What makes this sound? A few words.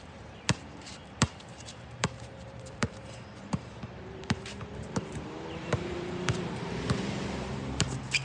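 basketball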